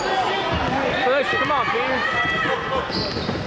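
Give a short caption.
Live basketball game sound in a gymnasium: a ball bouncing on the court among many short knocks, with indistinct shouts from players and onlookers, all echoing in the hall.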